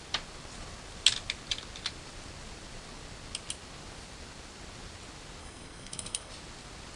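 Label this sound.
computer mouse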